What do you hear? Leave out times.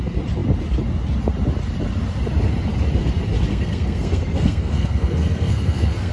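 NJ Transit Multilevel double-deck commuter coaches rolling past close by at speed: a steady rumble of steel wheels on rail.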